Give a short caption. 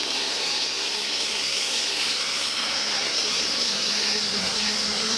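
Woodmaster planer-molder running steadily under load, its cutterhead milling a wooden board into molding as the board feeds through.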